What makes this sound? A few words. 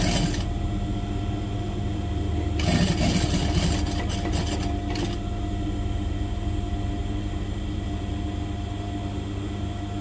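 sewing machine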